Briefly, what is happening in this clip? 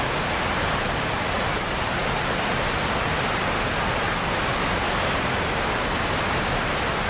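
Glacier-fed waterfall rushing through a narrow rock gorge, a steady, loud roar of falling water.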